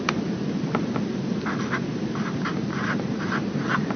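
Felt-tip marker on paper: a small click near the start as the cap comes off, then a series of faint short writing strokes.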